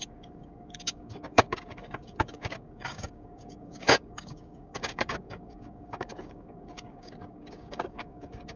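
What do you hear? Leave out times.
Metal kitchen utensils clinking and clattering as they are moved around in a drawer. The knocks come scattered.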